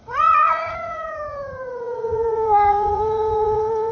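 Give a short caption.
Domestic cat yowling in two long, drawn-out calls.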